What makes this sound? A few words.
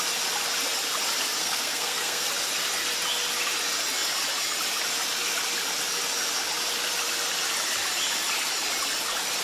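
background noise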